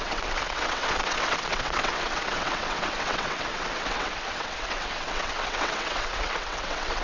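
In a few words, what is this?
rain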